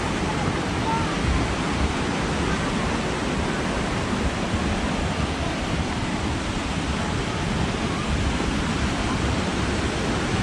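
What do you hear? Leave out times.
Steady rushing of creek water, an even unbroken roar.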